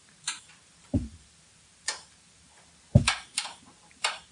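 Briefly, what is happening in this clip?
Scattered clicks and taps of hard plastic and metal parts being handled as a CD-ROM drive is worked out of a desktop Mac clone's case.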